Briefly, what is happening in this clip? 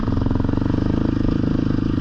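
Sport ATV engine running under throttle on a dirt trail, its pitch rising and falling as the rider opens and closes the throttle.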